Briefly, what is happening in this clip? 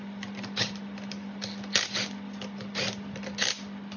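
Cylinder-head bolts on an air compressor pump being tightened with a ratchet wrench.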